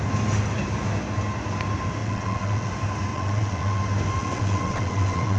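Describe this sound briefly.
Norfolk Southern double-stack intermodal freight train rolling past, a steady rumble of wheels on rail.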